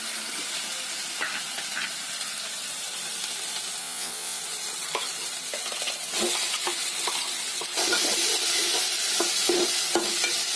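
Masala frying in hot oil in an aluminium pot: a steady sizzle that grows louder in the second half as ground onion-and-coconut paste goes into the oil. A steel ladle stirs it, scraping and knocking against the pot.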